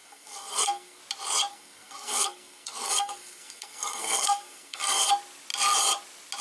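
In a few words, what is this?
file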